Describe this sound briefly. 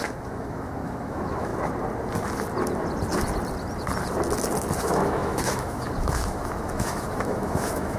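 Footsteps crunching on gravel: an uneven run of short crackles and crunches over a low rumble.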